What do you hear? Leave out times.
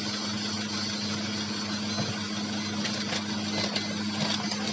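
Steady low mechanical hum under an even hiss, the running noise of a doughnut stall's deep fryer and refrigerated counters, with a few faint light clicks.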